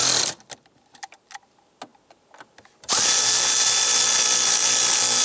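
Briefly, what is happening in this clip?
Power tool spinning a socket on a long extension, running down the four nuts that hold the shifter assembly to its studs.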